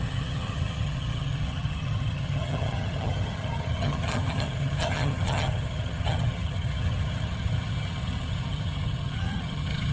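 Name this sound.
diesel engine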